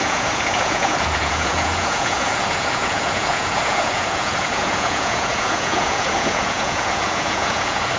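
Steady rushing noise of running water, with no distinct events; a brief low hum about a second in.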